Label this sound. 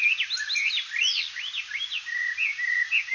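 hwamei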